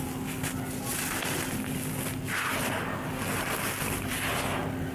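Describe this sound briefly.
Dry red soil crumbling and trickling through bare hands, compacted chunks breaking into gritty grains that patter onto a dirt floor.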